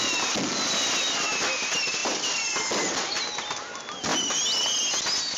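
Loud barrage of consumer fireworks going off at close range: dense crackling and popping bangs overlaid with many whistling fireworks, most whistles falling in pitch, with a cluster of whistles just after four seconds.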